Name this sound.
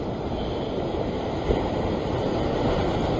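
ocean surf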